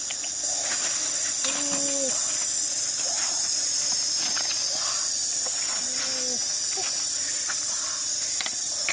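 Steady high-pitched chorus of forest insects, cicadas or crickets, buzzing without a break.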